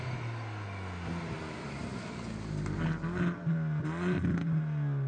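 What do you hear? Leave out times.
Hyundai i30N Fastback's 2.0-litre turbocharged four-cylinder idling at a standstill.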